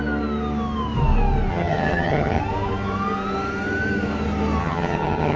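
Fire engine siren wailing, rising and falling slowly about every four seconds, over the low rumble of a running vehicle.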